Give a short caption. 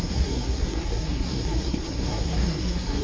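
Inside a moving Virginia Railway Express Gallery IV bilevel commuter car: the steady low rumble of the car running on the rails.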